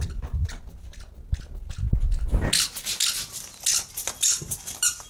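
Quick scuffs and slaps of children's feet running on a concrete floor, thickest in the second half, over a low rumble in the first half.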